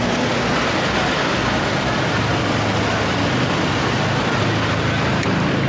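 Steady rushing noise of a moving vehicle and road traffic, with a low engine hum underneath.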